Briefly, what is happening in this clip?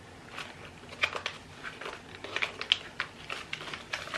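A cardboard snack box and the foil bag inside it being torn open and handled, with irregular crinkles and small sharp tearing clicks.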